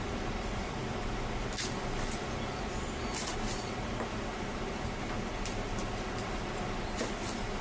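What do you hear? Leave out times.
Chef's knife slicing long chilies lengthwise on a plastic cutting board: scattered, irregular clicks and taps of the blade against the board.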